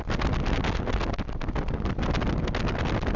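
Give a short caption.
Heavy wind buffeting the microphone from the open side of a moving vehicle, over its engine and road noise.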